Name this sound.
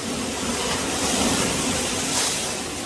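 ocean waves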